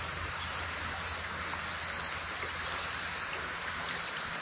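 Steady rush of a flowing creek's current, with a constant high chirring of insects over it.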